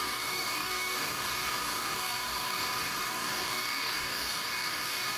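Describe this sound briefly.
CNC milling machine running a program.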